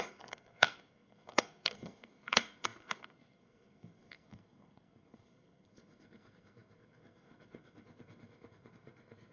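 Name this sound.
crayon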